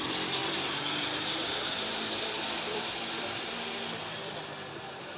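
Pocket bike's small engine running at a high-pitched, drill-like whine as it passes close by, then slowly fading as the bike rides off down the street.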